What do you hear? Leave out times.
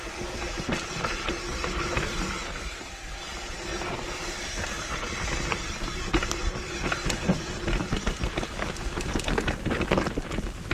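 Mountain bike riding fast down a rocky, rooty dirt trail: tyres rolling and crunching over dirt and stones, with frequent knocks and rattles from the bike as it hits bumps, over a steady hum.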